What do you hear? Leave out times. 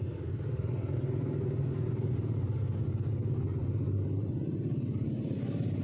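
An engine running steadily with a low rumble that grows slightly louder.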